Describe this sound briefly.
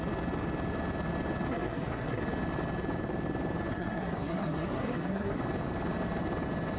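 Steady engine noise heard from inside a small aircraft's cabin in flight, unbroken and loud, with a few faint steady whining tones over it.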